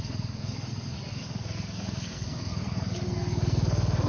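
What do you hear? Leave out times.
Steady high-pitched drone of insects.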